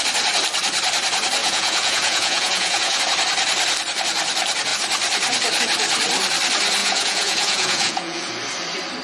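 Daikon radish being grated on a box grater's metal face in quick, even strokes, a steady rasping that stops about seven and a half seconds in.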